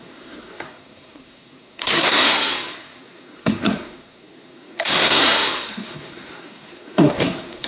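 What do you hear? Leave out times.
Milwaukee cordless nail gun driving nails into door casing.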